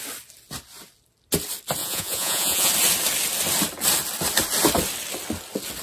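Plastic packaging rustling and crinkling as it is handled. It is faint at first, then about one and a half seconds in becomes loud and continuous, with many small crackles.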